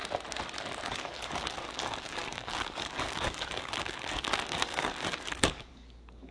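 Plastic zip-top bag crinkling as it is kneaded by hand to mix marinade through the meat inside, with a single sharp knock about five and a half seconds in, after which it goes much quieter.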